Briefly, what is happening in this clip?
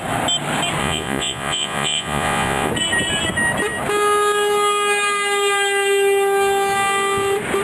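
A convoy of lorries driving past close by, with engine and tyre noise, and truck air horns sounded again and again.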